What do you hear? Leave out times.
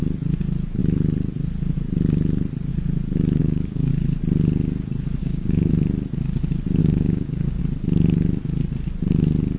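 A ginger kitten purring steadily as it dozes off.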